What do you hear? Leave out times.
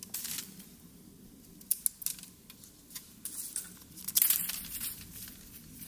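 Knife shaving wood from a stick in irregular scraping strokes.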